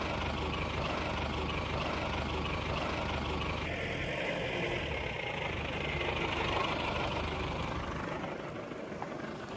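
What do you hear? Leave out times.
A motor vehicle's engine running steadily, a low hum under road noise.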